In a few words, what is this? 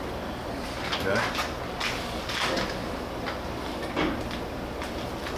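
lathe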